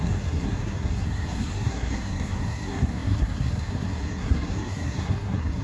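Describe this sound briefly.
Engine of a rail track maintenance machine running steadily, a low rumble, with a few light clicks over it.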